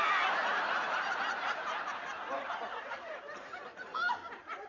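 Studio audience laughing, loudest at the start and fading over about four seconds, with a woman's short shriek at the very start.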